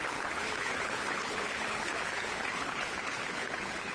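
Audience applauding, a dense patter of clapping that slowly eases off toward the end.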